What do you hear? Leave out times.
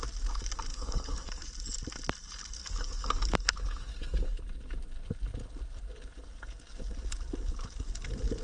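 Water moving against a diver's action camera.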